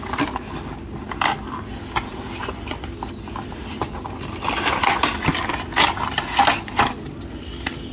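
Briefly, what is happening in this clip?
Cardboard packaging and a paper leaflet being handled.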